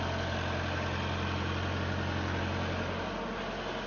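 Thermo King trailer refrigeration unit's diesel engine running with a steady low drone, very noisy up close; the low hum weakens a little near the end.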